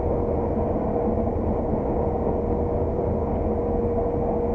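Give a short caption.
Claas Lexion 600 TT combine harvester heard from inside its cab while cutting oilseed rape: engine and threshing machinery running steadily under load as a constant drone, with a steady whining tone through it.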